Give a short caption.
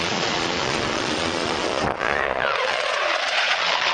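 A jet fighter making a low pass: loud, steady jet noise.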